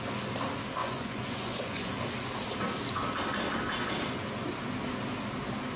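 Steady sizzling hiss, typical of food frying in a pan, with a few light clicks and taps from small toys and play dough being handled on a table.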